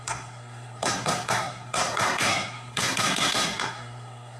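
Stainless steel measuring cup knocked against the rim of a glass measuring jug to shake out mayonnaise: about a dozen sharp, ringing clinks in quick clusters of three to five.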